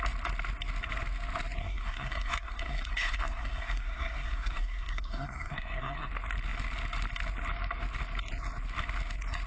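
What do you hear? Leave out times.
Steady wind buffeting and gravel rumble on a moving bike-mounted camera's microphone as a mountain bike rolls down a gravel track, with a heavy low drone throughout.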